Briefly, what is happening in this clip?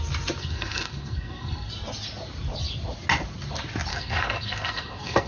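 Irregular sharp snaps, knocks and clicks as sticks and charcoal are broken and handled at a bucket charcoal stove.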